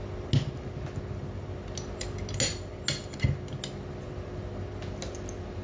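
Clicks and snaps of a handheld fiber optic cleaver being closed and fired on a stripped fiber: one sharp click about half a second in, then a short scrape and a few more clicks a couple of seconds later.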